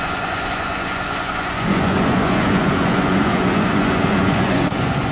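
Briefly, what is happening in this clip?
Steady idling of vehicle engines, a constant low hum with a few steady tones. The sound changes abruptly several times.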